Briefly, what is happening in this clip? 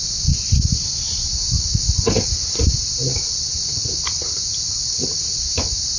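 Steady high-pitched insect chirring.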